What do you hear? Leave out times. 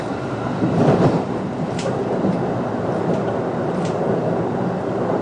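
Kintetsu 9020 series electric train with Mitsubishi IGBT-VVVF, heard from on board while running: a steady rumble of wheels on rail, with a few louder knocks from the track along the way.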